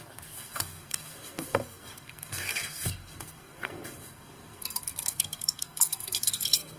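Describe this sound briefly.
A cardboard box being unboxed and a styrofoam packing block handled: tearing, crinkling and rubbing of packaging with scattered knocks and clicks.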